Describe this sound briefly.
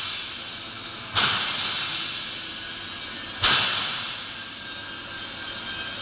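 Steady industrial noise in a large metal fabrication hall.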